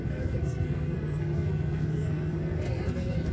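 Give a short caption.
Steady hum of a Boeing 737-800's cabin on the ground, with a constant high whine running through it, under indistinct passenger chatter.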